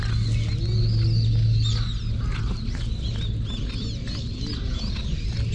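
Small birds chirping and twittering continuously, with a steady low hum underneath.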